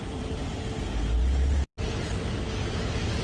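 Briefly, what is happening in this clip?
Steady rushing hiss of a self-service car-wash vacuum running.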